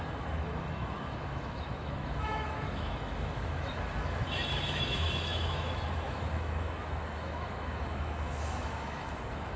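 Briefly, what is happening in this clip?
Outdoor city ambience: a steady low rumble of distant traffic.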